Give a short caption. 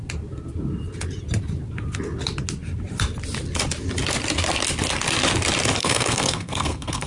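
Paper-and-plastic sachet of hair-colour powder being handled and torn: scattered small clicks and crinkles.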